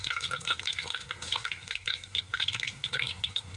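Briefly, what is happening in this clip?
Hot frying oil crackling and popping in quick, irregular sharp ticks.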